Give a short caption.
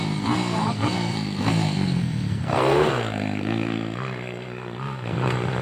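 Underbone motorcycle engine revving hard under load, its pitch rising and falling with the throttle as it climbs a steep dirt hill.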